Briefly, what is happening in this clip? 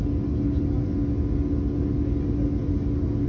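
Airliner's jet engine running steadily, heard from inside the cabin beside the wing: a constant low rumble with a steady hum.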